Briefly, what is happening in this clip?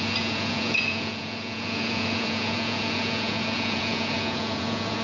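HFU-3A hydraulic underground drilling rig running with a steady hum.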